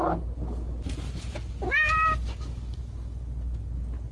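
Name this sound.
cat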